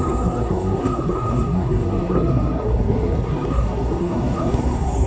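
Powered pallet jack driving across a concrete floor: a steady rumble of wheels and drive with a faint steady whine.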